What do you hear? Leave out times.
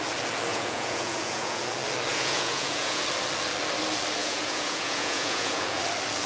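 A field of dirt late model race cars running at speed, their V8 engines loud and steady, with the engine notes wavering as the cars go by.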